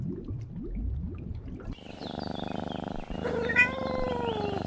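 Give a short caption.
A run of animal calls: low growling.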